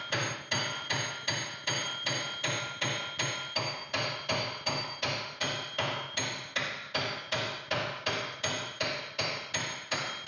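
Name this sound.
hammer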